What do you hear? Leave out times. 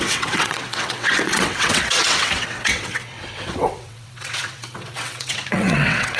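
Plastic packaging crinkling and rustling in irregular bursts, with a few sharp clicks, as small carburettor parts are unwrapped and handled.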